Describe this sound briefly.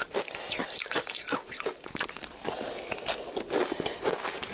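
Close-miked biting and chewing of soft, powdery ice dusted with matcha powder.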